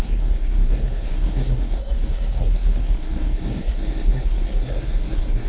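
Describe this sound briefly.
Car cabin noise while driving on a snow-covered road: a loud, steady low rumble of engine and tyres.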